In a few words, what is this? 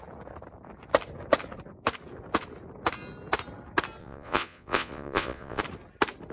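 handgun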